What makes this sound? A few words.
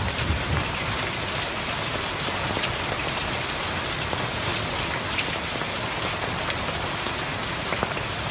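rain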